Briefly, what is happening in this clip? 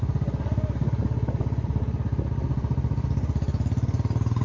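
Motorcycle engine running steadily, its rapid, even firing pulses heard close up.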